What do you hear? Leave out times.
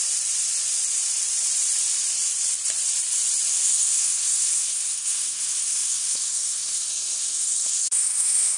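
Chicken and green-onion yakitori skewers sizzling in a frying pan.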